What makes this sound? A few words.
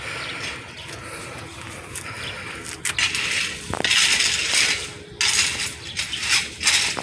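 handling noise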